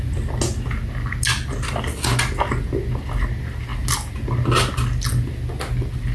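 A person chewing and biting food close to the microphone: faint, irregular crunches and wet clicks, the loudest about one and four and a half seconds in.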